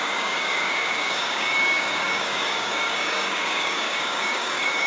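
Fukuoka City Subway train and platform noise: a steady hiss with a high whine running through it.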